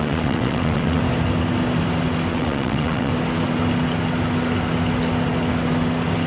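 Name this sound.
hum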